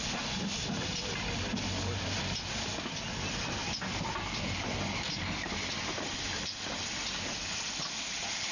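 GWR Small Prairie 2-6-2 tank locomotive No. 5526 moving slowly past at close range: a steady hiss of steam with irregular clanks and knocks from its wheels and motion.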